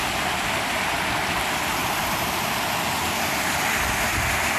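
Steady rush of running water in a concrete trout-rearing raceway.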